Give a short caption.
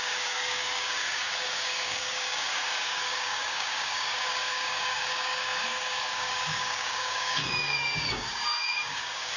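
Metabo SE 4000 drywall screw gun with a belt-fed screw magazine spinning up and running at a steady high whine.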